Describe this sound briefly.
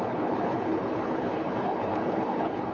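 Queensland Rail electric Tilt Train running along the line, heard from inside the driver's cab: steady running noise with a constant hum.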